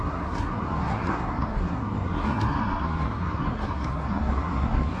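Steady outdoor background noise with a low rumble, and a scattering of light clicks.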